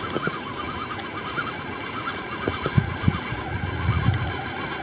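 A faint chorus of frogs calling, a continuous stream of short warbling croaks, with a couple of low knocks about three seconds in.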